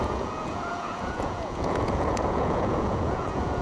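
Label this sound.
wind and surf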